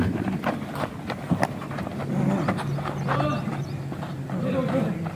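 Footsteps of a group of men running in file over packed dirt, a quick irregular patter of shoe strikes, with faint voices calling in the background.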